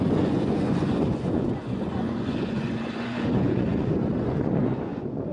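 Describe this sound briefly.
Small slalom racing car's engine running hard as the car comes through the cone chicane, passes close by and pulls away, its pitch holding briefly and changing several times as it accelerates between the cones.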